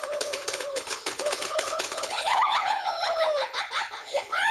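Rapid clicking of plastic buttons pounded on a Pie Face Showdown game. About halfway through, the game's spring-loaded hand swings, and children burst into loud laughter and squeals.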